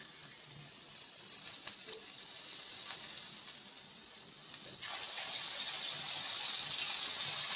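Hot cooking oil sizzling in an iron kadai, heating for frying fish: a steady high hiss that starts suddenly and grows louder about four and a half seconds in.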